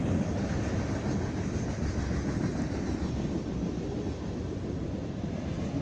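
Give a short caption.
BNSF freight train's cars rolling past at close range: a steady rumble with wheels clattering over the rail joints.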